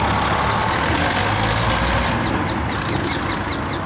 Poznan, Jana III Sobieskiego housing estate - hyped birds
a bunch of excited birds swarming on the top of a residential building.